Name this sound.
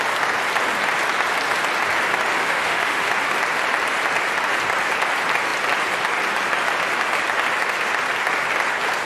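audience applause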